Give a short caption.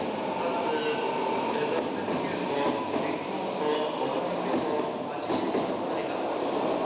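E4 series double-decker Shinkansen departing, its cars rolling past with a steady rumble of wheels and running gear and scattered clicks from the rails.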